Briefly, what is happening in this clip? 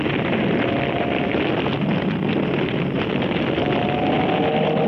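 Steady wind and road noise from a moving Toyota GT86, picked up by a GoPro mounted on its rear.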